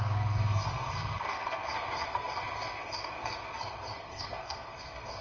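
Short, high chirps repeating steadily, about three or four a second, each falling in pitch, over a low hum that drops away about one and a half seconds in.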